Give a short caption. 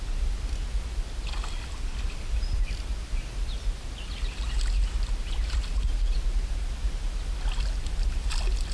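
Hooked smallmouth bass splashing at the river surface several times as it is reeled in, over a steady low rumble.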